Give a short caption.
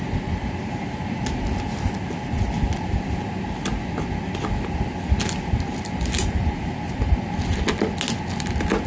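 Hands handling and crinkling a mailing envelope wrapped around a boxed parcel: scattered sharp crackles and rustles over a steady low hum.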